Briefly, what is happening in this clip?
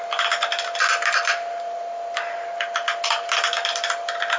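Typing on a backlit computer keyboard.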